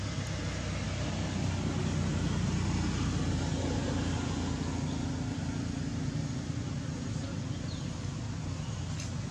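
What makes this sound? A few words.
vehicle engine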